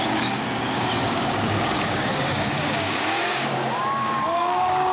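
Monster truck engine running hard at high throttle as the truck accelerates across a dirt arena and jumps, with loud, dense arena noise around it.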